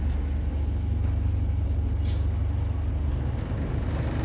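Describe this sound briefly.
Double-decker bus heard from inside: a steady low engine and road rumble as it slows and stands at traffic lights.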